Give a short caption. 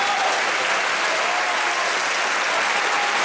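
Opera house audience applauding steadily, with scattered shouts from the crowd over the clapping.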